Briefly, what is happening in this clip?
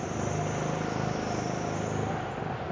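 A 9 PS rental go-kart's engine running steadily under throttle, heard from the driver's seat.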